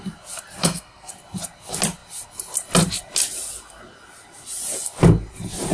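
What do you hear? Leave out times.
Black plastic courier wrapping being slit with a knife and pulled apart around a parcel: irregular crinkles and sharp crackles of the plastic.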